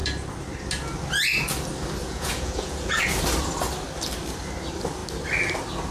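Three short chirping calls, about a second and a half apart, the first the loudest, typical of a bird, with a few faint clicks between them.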